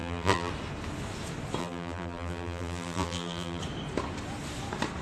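Tennis racket strings striking the ball during a doubles rally on a hard court: one sharp hit about half a second in is the loudest, followed by four fainter hits and bounces about a second apart.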